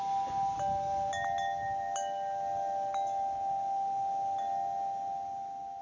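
Chimes struck one note at a time at uneven intervals, each ringing on so the notes overlap into a sustained chord that fades out near the end.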